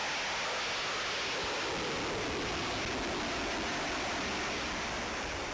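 MiG-29 fighter's twin RD-33 turbofan jet engines at takeoff power as the jet climbs away, a loud, steady jet roar with no let-up.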